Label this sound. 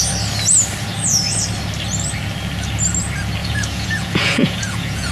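bird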